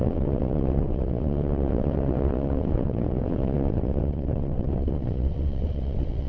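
Wind noise from the airflow of paraglider flight buffeting a GoPro Hero 4 Black's microphone: a steady, loud, low-pitched rush.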